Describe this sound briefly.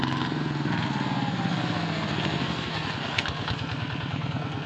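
Two-wheel hand tractor's single-cylinder diesel engine running steadily under load as it drags a levelling board through paddy mud.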